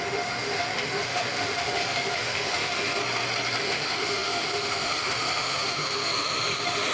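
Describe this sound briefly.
Band saw running and ripping a board lengthwise, the blade cutting steadily through the wood over a constant motor hum.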